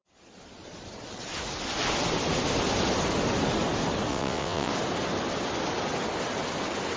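Ocean surf washing onto a beach: a steady rush of waves that fades in after a brief silence and is at full level by about one and a half seconds in.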